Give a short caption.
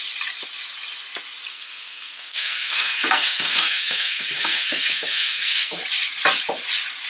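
Diced onion and bacon sizzling in hot oil in a nonstick frying pan, with many quick scraping taps of a utensil on the pan as they are stirred. The sizzle changes level abruptly a few times.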